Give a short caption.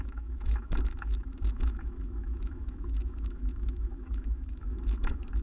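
Wind buffeting the microphone of a bicycle-mounted camera while riding, with rattles and clicks from the bike jolting over paving stones and rough, patched asphalt.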